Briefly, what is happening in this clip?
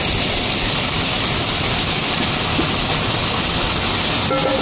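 Cauliflower and potato curry sizzling steadily in a hot pan.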